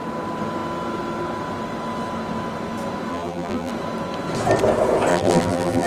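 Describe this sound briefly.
Tram running on its tracks, heard from inside the driver's cab: a steady electrical whine over a constant rolling rumble.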